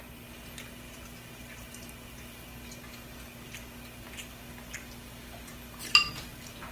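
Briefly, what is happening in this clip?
A metal fork clinking on a ceramic bowl: faint scattered ticks.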